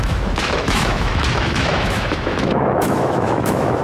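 Battle gunfire: shots every few tenths of a second over a low rumble of explosions, the rumble dropping away about two and a half seconds in, leaving single sharp shots.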